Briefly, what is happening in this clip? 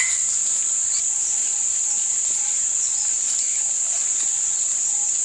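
Steady, high-pitched drone of insects in forest.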